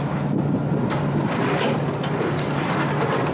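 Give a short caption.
Cat 345B excavator's diesel engine running steadily as its grapple loads scrap steel into a melt pot.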